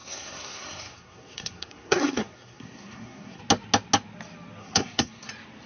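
A soft hiss, then a heavy thud about one and a half seconds in, followed by six sharp knocks on a thick wooden chopping block in two groups of three, as garlic and lemongrass are handled on it.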